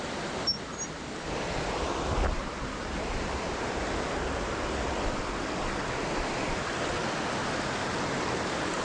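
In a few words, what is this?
stream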